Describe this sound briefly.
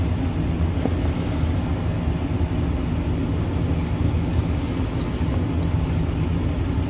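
Steady low hum with a rumble under it.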